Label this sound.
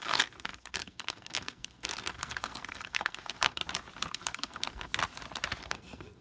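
plastic bag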